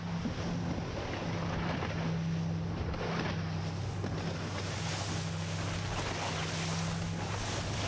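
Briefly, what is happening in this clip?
Motorboat under way in open sea: the engine runs with a steady low hum beneath the rush of water past the hull, and wind blows over the microphone.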